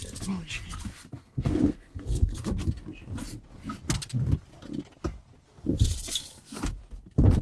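A person's muffled voice making wordless sounds in irregular bursts, with the loudest one about seven seconds in.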